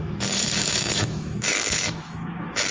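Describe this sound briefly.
Stick (arc) welding electrode tack-welding a steel hinge barrel.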